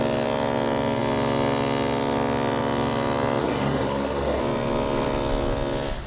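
Queen Mary 2's ship's horn sounding one long, steady blast of several deep notes at once, which cuts off abruptly about six seconds in.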